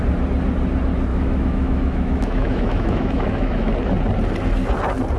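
Steady shipboard machinery noise: a loud low rumble with a constant hum, with a couple of light knocks partway through and near the end.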